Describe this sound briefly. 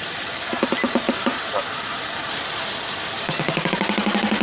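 Shoebill clattering its bill: a rapid, machine-gun-like rattle of clacks.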